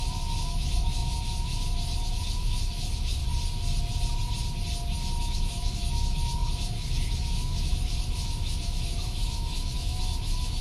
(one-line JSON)
{"title": "荷顯宮, Taoyuan Dist. - In the square of the temple", "date": "2017-07-27 06:45:00", "description": "In the square of the temple, traffic sound, birds sound, Cicada cry", "latitude": "25.02", "longitude": "121.32", "altitude": "118", "timezone": "Asia/Taipei"}